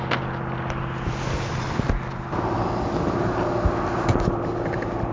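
Electric RC aerobatic plane striking the dry lakebed nose-first: one short impact thud about a third of a second in, over steady outdoor hum and wind. About halfway through, a steady motor drone of a second RC plane flying overhead joins, with a few light clicks.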